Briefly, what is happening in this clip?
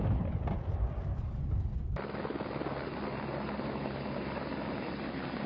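A helicopter crashing into the ground: a loud rumble of impact. After a sudden cut, a light helicopter flying low with a steady drone of rotor and engine.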